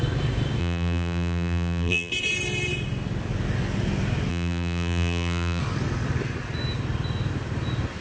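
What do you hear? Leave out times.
Dense motorbike and car traffic running steadily, a constant low drone of small engines.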